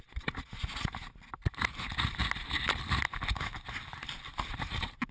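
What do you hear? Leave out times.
A dirt bike engine swells as it comes past.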